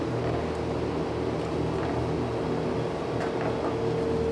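Steady machine hum of kitchen equipment, with a held tone and a few faint light clicks of utensils.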